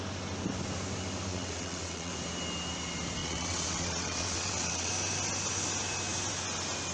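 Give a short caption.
A steady low engine hum over the wash of breaking surf.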